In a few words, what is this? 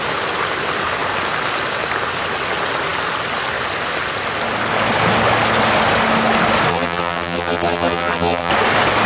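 stream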